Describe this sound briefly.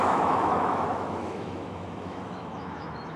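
Road traffic passing close by.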